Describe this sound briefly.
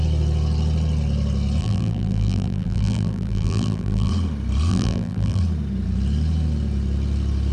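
Off-road 4x4 engine running at low revs.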